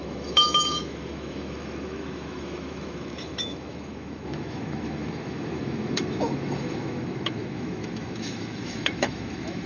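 Metal clinks of a socket and ratchet being fitted onto the timing belt tensioner bolt to loosen the tensioner. The loudest is a ringing clink about half a second in, followed by a few lighter ticks over a steady low background hum.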